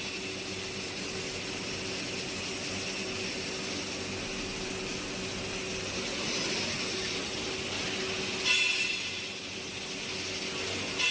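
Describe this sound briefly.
Laser tube cutting machine running while it cuts a steel pipe.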